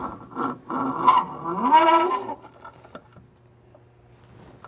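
A man's drawn-out wordless vocal sound for about two and a half seconds, its pitch rising near the end, then a few light metal clicks from the jackshaft and secondary clutch being fitted.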